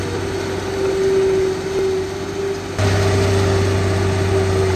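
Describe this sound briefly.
Heavy diesel earthmoving machinery working dirt.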